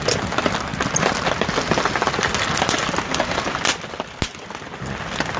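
Wood campfire crackling with scattered small snaps, and two loud sharp pops about half a second apart around three and a half seconds in.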